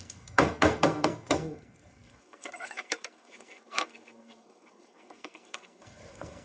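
Spatula clacking and scraping against a steel saucepan while rice vermicelli is stirred into sauce: a quick run of loud clacks about half a second in, then a few softer taps.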